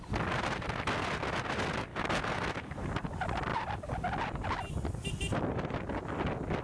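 Strong wind buffeting the microphone outdoors, a gusty rushing noise, with a brief high squeal around four and a half seconds in.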